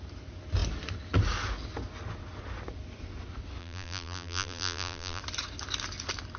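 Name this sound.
card pack wrapper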